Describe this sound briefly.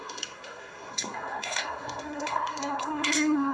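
Batter-coated pav deep-frying in hot oil in an aluminium kadai: a continuous sizzle broken by a few sharp pops and crackles.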